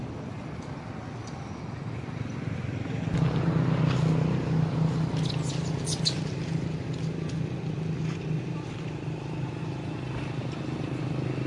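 A motor engine running steadily at an even pitch, coming up about three seconds in, with a few light clicks and one sharp click near the middle.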